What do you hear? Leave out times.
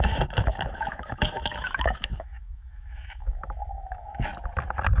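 Underwater sound through an action camera.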